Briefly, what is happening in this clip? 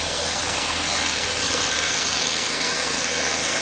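Heavy truck's diesel engine idling steadily.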